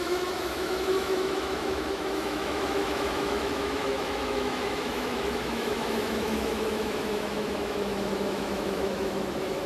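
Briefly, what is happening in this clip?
Moscow Metro 81-717/714 train pulling into the platform and braking to a stop. The traction motors' whine glides steadily down in pitch as it slows, over the rumble of the wheels.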